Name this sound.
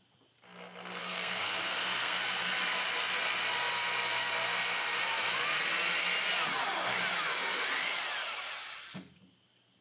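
electric drill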